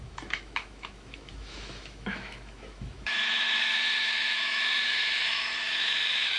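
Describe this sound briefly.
A few scattered knocks and handling clicks.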